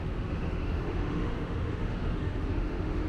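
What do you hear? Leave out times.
Motorcycle engine running while riding, its pitch rising and falling with the throttle, over a steady low rumble of wind and road noise on a helmet-mounted microphone.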